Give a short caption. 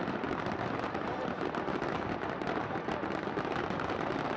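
Fireworks finale: many aerial shells bursting at once in a dense, unbroken crackling and booming barrage.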